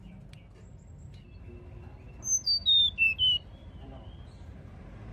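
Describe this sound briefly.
Blue flycatcher (tledekan) calling.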